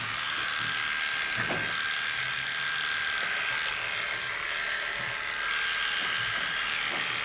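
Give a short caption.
Cordless electric pet clippers running with a steady buzz, shaving through a puppy's matted, tangled coat.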